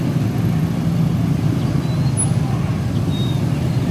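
Steady low rumble of running engines, from motorcycles idling at a railway level crossing and a diesel-hauled train, with a couple of faint short high chirps.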